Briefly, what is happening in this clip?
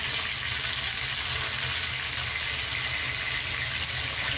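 Katla fish steaks sizzling steadily as they shallow-fry in hot oil in a metal kadai. A metal spatula clicks and scrapes against the pan a few times as the pieces are turned.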